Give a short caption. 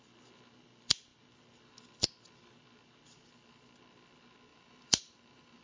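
Buck Paradigm folding knife's pivoting-bolster lock being worked by hand, snapping with four sharp metallic clicks.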